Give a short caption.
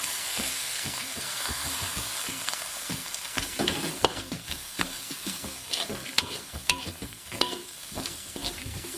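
Stir-frying in a wok: ingredients sizzling steadily in hot oil while a metal spatula scrapes and clacks against the pan.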